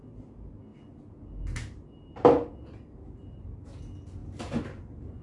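Parts and tools being handled: a brief scrape, then a sharp knock about two and a half seconds in, the loudest sound, and a softer knock near the end.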